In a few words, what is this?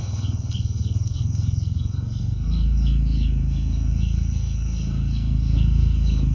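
bird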